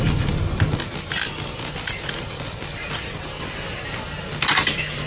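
Short scrapes and clicks of a pry tool working along the adhesive-glued edge of a Surface Pro 7's display to separate the screen from the body. The scrapes are scattered and faint, with the loudest cluster about four and a half seconds in.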